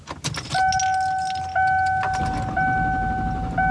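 Car keys jangle, then the car's warning chime sounds, a steady two-note tone repeating about once a second. About halfway through, a low rumble builds up as the engine is cranked, a car that is struggling to start in the cold.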